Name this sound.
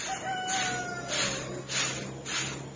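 broom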